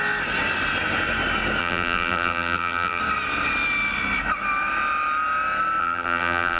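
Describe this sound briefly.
Race car engine heard from inside the cockpit at racing speed.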